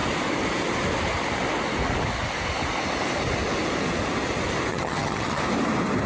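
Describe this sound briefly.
Small ocean waves breaking and washing up a sandy beach.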